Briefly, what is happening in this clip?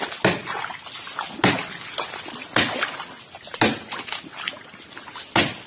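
Axe chopping into the trunk of a sago palm being felled.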